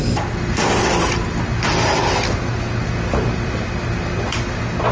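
Two short crunching scuffs, then two light metal clicks as the sheet-metal top panel of an outdoor AC condensing unit is lifted, over a steady low hum.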